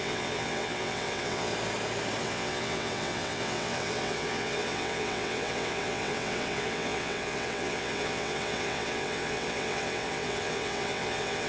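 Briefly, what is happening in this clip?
Ninja Mega Kitchen System 1500-watt blender running on its Blend setting with a full 72 oz pitcher.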